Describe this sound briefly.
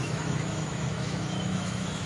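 Road traffic crossing a railway level crossing: car and motorcycle engines running steadily.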